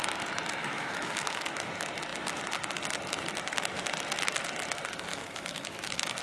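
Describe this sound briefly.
Jet engines of a Boeing 737-800: first a broad rushing noise with dense crackle as the airliner taxis past.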